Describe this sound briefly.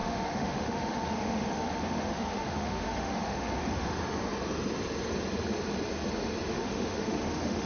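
A 3 kW electric kettle heating water close to the boil, a steady rushing noise.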